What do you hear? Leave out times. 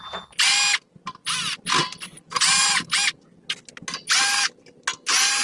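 Cordless drill-driver backing out the case screws of a UPS in a series of short whirring bursts, its pitch dipping and rising as each burst starts and stops.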